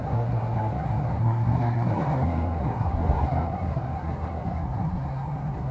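Steady low engine hum that swells a second or two in and eases off near the end, like a motor vehicle running or passing.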